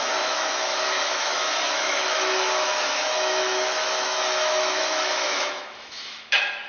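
Battery-powered electric motor on an asphalt heater trailer, running steadily with a whirr and a steady whine, then shutting off about six seconds in. A single sharp click or clunk follows about half a second later. It runs strongly off batteries left uncharged for about two months, showing they still hold charge.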